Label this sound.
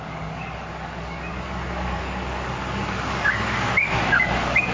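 bulbul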